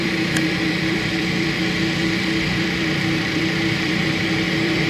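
Two portable water pumps running together at the water main break, a continuous steady hum with a held tone, pumping water out of the dig.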